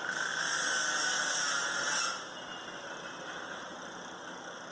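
Extrication work on a crashed car: a loud, harsh scraping noise for about two seconds that cuts off sharply, over an engine idling steadily.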